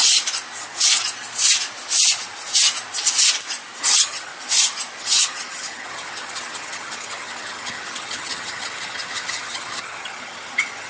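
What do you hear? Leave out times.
Kitchen prep sounds while sliced raw beef is seasoned in a glass bowl.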